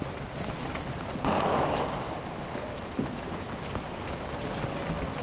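Heavy rain falling steadily, a continuous hiss of drops on the surfaces around the shooting position. About a second in, a brief louder rush of noise rises over it and fades within about half a second.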